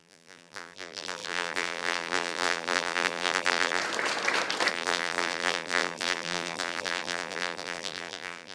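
A small audience applauding. The clapping starts about half a second in, builds, and fades away near the end.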